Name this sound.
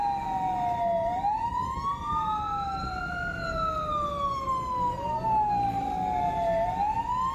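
siren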